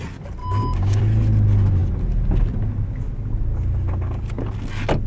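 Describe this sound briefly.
Skoda Fabia VRS engine and road noise heard from inside the cabin while it is driven hard on a hill slalom course.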